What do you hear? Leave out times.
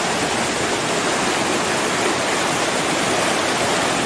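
Water rushing over a waterfall and down rocky stream rapids: a loud, steady rush.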